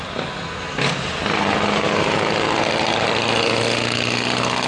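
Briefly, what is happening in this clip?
Heavy show trucks with open, straight exhaust pipes driving past one after another, their diesel engines loud and rising and falling in pitch as they pass and pull away.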